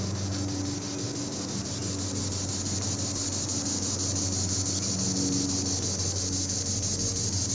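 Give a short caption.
Green Annual Cicadas (Tibicen linnei) singing in the treetops: a continuous high, shrill buzz.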